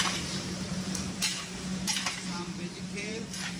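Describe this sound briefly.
Pasta and vegetables sizzling in a large wok while a long metal spatula stirs and tosses them.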